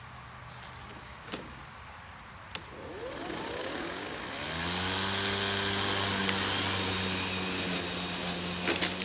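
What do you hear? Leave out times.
EGO Select Cut XP battery-powered self-propelled mower starting up.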